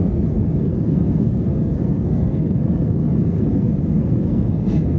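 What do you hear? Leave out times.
Airbus A320 rolling along the runway, heard inside the cabin from a window seat by the wing: a loud, steady low rumble of the jet engines and the wheels, with a faint steady hum over it.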